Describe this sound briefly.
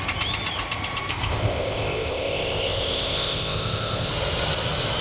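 Boeing 747's four jet engines spooling up to take-off power.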